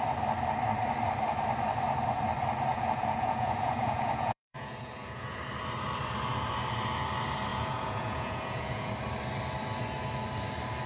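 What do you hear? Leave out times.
Model freight train pulled by Pennsylvania F-unit diesel locomotives running steadily along the track.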